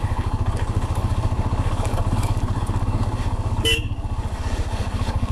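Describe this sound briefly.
Motorcycle engine running steadily at low speed on a rough dirt road.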